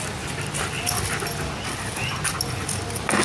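Cardboard box rustling and scraping as a German shepherd pushes its head into it, starting suddenly about three seconds in. Before that it is quiet, with a few faint light clinks.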